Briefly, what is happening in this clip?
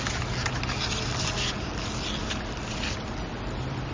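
Vegetables being harvested by hand.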